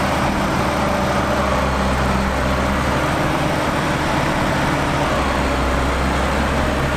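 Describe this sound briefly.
Diesel engine of a Case IH Quadtrac tracked tractor running steadily under load while pulling a disc harrow through stubble.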